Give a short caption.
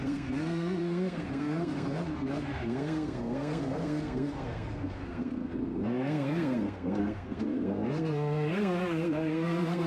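125cc two-stroke motocross bike engine revving hard, its pitch swinging up and down quickly with the throttle and gear changes.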